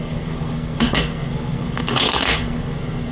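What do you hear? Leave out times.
Tarot cards being shuffled by hand.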